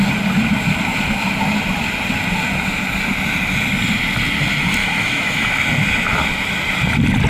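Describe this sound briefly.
Scuba diver breathing through a regulator, heard underwater.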